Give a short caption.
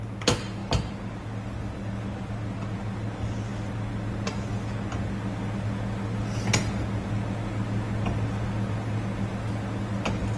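Handheld laser welding gun with wire feed running a fillet weld on 3.5 mm mild steel.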